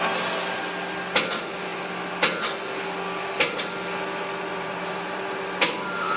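Steady hum of an 800-ton stamping press and its die-change equipment, with four sharp metallic clanks that each ring briefly: one about one and a half seconds in, two more about a second apart, and one near the end.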